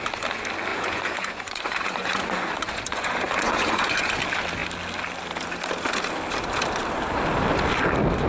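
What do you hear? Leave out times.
Mountain bike rolling fast down a dry dirt trail: the 2014 Giant Trance's knobbly Maxxis High Roller II tyres grind over dirt, stones and leaf litter, with the bike rattling and clicking over bumps and wind rushing past the camera microphone.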